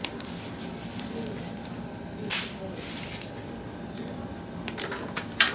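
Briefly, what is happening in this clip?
Wood fire crackling in a steel drum, with sharp snaps and pops at irregular moments and a few short hissing surges. Dry branch sticks are knocked in among the flames.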